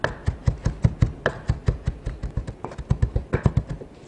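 Chef's knife mincing raw beef on a wooden cutting board: quick, even chops of the blade's rear edge striking the board, about five a second, stopping at the very end. The beef is being minced fine after being julienned.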